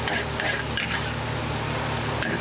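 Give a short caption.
Noodles sizzling in a large iron wok while a metal spatula scrapes and knocks against the pan, over a steady low rumble.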